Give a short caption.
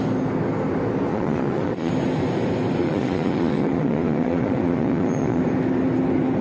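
Sri Lanka Railways Class M4 diesel locomotive's engine running with a steady droning hum as the locomotive moves slowly past, growing gradually louder as it draws near. Faint brief wheel squeaks are heard now and then.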